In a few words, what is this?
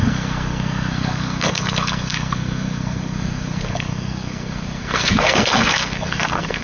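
water splashing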